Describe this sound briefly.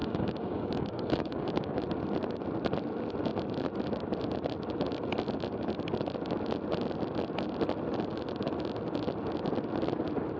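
Steady wind and road noise picked up by a camera riding on a road bicycle, a rough rumble with many small ticks and rattles throughout.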